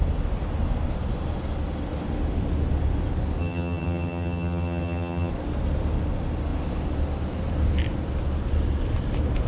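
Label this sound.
ambient noise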